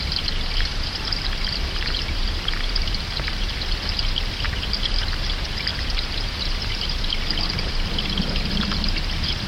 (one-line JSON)
{"title": "Waterway, Ham Wall Nature Reserve", "date": "2011-11-19 18:41:00", "description": "Water, Hydrophone, wetlands, underwater, fish, eel, plants", "latitude": "51.15", "longitude": "-2.77", "altitude": "1", "timezone": "Europe/London"}